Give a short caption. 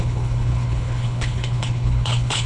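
A few light clicks and taps of small steel nuts and washers being handled and fitted onto a 3D-printed plastic frame vertex.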